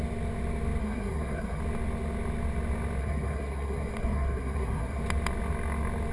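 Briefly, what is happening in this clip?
Cessna 414A's twin turbocharged Continental piston engines idling on the ground, a steady, even drone heard from inside the cabin.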